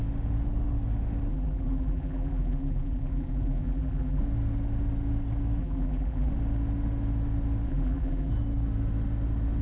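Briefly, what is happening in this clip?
Bobcat E42 mini excavator's diesel engine running steadily at a constant throttle.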